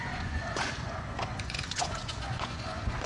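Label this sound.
footsteps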